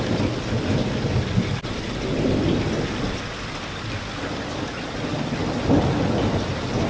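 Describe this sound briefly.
Steady rain hitting a window pane.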